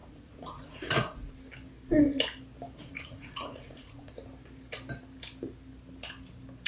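Metal spoon clinking and scraping on a ceramic plate as food is scooped up: faint scattered clicks, a few louder ones about a second in, about two seconds in and near the end.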